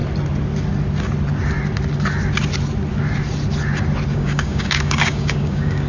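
Plastic packaging being handled: a silicone phone case in its plastic tray, giving a few sharp clicks near the start and again about four and a half seconds in, with soft scraping between. A steady low hum runs underneath.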